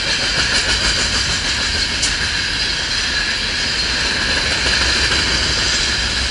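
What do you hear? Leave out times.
Loaded ballast hopper cars rolling steadily past at close range, their steel wheels rumbling and clacking on the rails. The level swells and eases slowly as the cars go by.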